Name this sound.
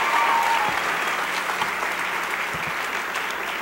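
applause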